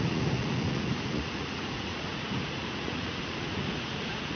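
Heavy monsoon rain pouring down in a steady, loud hiss, with a low rumble during the first second or so.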